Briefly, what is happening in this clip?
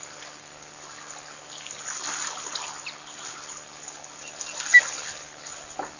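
Steady trickling of running water.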